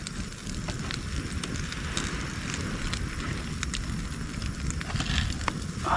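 Open wood fire burning, with scattered crackles and pops over a low steady rumble, and a short scuffing noise near the end.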